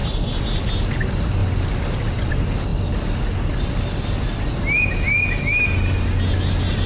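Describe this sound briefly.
Steady high-pitched insect chirring, like crickets, in the open air.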